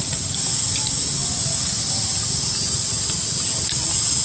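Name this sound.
insects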